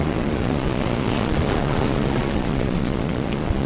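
Ocean surf and seaside wind: a steady rushing hiss that swells about a second in as a wave washes up, then eases off.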